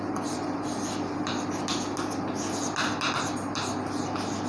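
Chalk tapping and scratching on a blackboard as a line of words is written, in short irregular strokes over a steady low hum.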